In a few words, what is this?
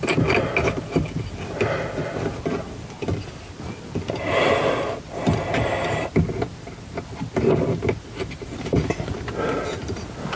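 plastic mount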